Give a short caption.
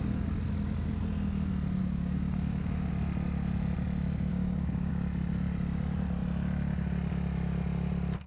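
Four-stroke single-cylinder Honda dirt bike engine idling steadily.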